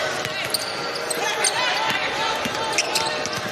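Basketball bouncing on a hardwood court during live play, with sharp short knocks and faint voices calling out on the court.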